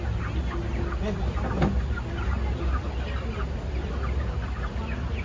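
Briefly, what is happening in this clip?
Many live domestic chickens, hens and roosters crowded together, clucking and calling over one another without a break, over a steady low rumble.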